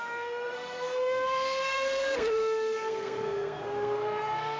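Ferrari Formula 1 car engine at high revs, pitch climbing as it accelerates. One sharp upshift about two and a half seconds in drops the pitch, which builds again near the end.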